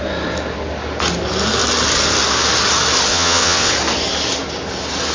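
Small electric motor of a battery-powered toy mouse whirring steadily for about three seconds, starting with a click about a second in and dying away near the end.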